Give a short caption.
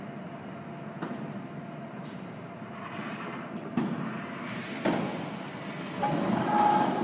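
Beer bottling line's rotary filler running, a steady mechanical din with glass bottles clinking now and then. It grows louder.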